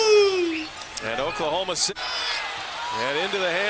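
A drawn-out excited shout that falls steadily in pitch and fades out about a second in, followed by quieter speech.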